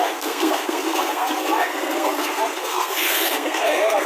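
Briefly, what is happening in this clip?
Water splashing and sloshing around a small metal boat as it is poled and paddled through a creek, under ongoing chatter of children's and adults' voices.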